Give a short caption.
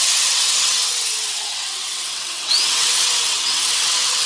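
High-speed handheld power tool working the metal of a pipe being restored.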